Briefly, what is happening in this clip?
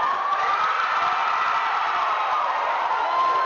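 Boxing crowd shouting and cheering, many voices over one another.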